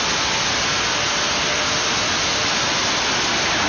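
Steady, even hiss at a low level, with no distinct strokes or rhythm.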